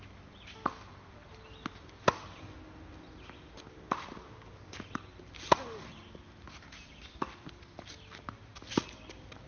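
A tennis rally on a hard court: sharp pops of the ball struck by the rackets and bouncing on the court, about one every second or two. The loudest pops come from the near player's strokes.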